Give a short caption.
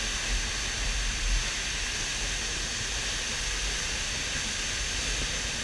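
Steady hiss of falling water from a rain-fed waterfall pouring off the canyon cliff into the lake.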